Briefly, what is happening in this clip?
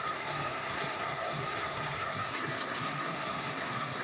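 Tap water running steadily into a stainless steel bowl of raw chicken in a sink, splashing over the pieces as they are rinsed.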